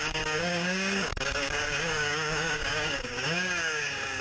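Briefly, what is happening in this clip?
Kawasaki KX dirt bike engine at hard throttle on a hillclimb, its pitch rising and falling with throttle and gear changes.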